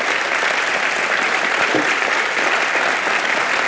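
Audience applauding steadily, a dense even clapping with no breaks.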